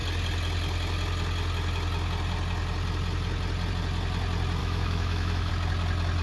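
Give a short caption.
1995 Ford F-250's 7.3L Power Stroke turbodiesel V8 idling steadily.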